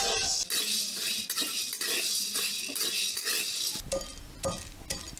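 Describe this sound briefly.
Metal spatula stirring and scraping small seeds as they dry-roast in a steel wok, a rattling hiss.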